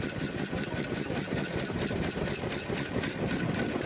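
Daikin CD 4-horsepower vintage stationary engine running at a slow idle, a steady beat of about four strokes a second with a sharp click on each.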